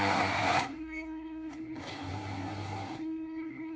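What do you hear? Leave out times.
JACK overlock (serger) sewing machine stitching fabric in short runs.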